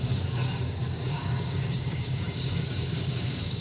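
A steady, low rumbling drone with a hiss over it, from a horror trailer's soundtrack played back through a speaker. It drops away suddenly at the end.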